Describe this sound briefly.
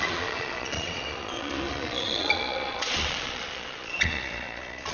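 Badminton rally in a large echoing sports hall.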